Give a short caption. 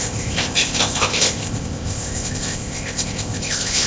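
Sheer ribbon being crinkled and rubbed between the hands to give it texture.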